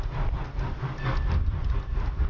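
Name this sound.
steam train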